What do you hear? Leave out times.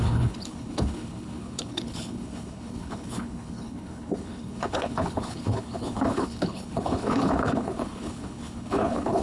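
Ratchet and 13 mm socket working the oil drain bolt loose.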